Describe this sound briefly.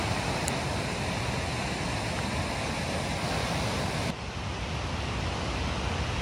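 Whitewater rapids pouring over rock ledges, a steady rush of water.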